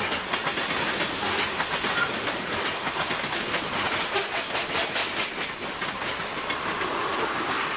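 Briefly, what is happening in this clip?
Freight cars of a long train rolling past at close range: a steady, loud rumble with the clatter of steel wheels over rail joints.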